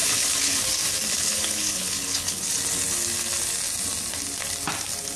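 Hot oil and pork juices sizzling steadily in an enamelled cast-iron casserole after browning pork pieces. Two sharp clicks come near the end, the second louder.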